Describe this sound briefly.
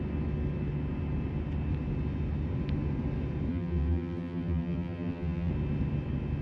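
Steady jet engine and airflow noise heard inside an Airbus A320's passenger cabin while the airliner climbs after takeoff: an even, unbroken drone with a strong low hum and a few faint steady tones above it.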